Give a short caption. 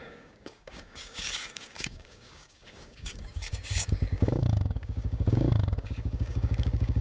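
KTM dirt bike.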